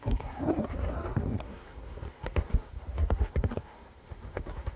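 Close handling noise: irregular low thumps and rustling of clothing with scattered sharp clicks, as a man settles at a desk and works with his hands at his shirt front and tie.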